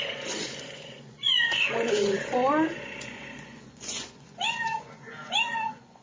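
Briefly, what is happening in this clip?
A cat meowing over and over.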